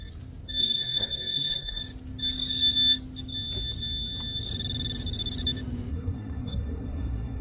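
Metal detector pinpointer probe sounding in the dig hole: short, quick high-pitched beeps, then longer steady tones from about half a second in, as it is worked close to a buried coin, with light scraping of soil. The tone stops about five and a half seconds in.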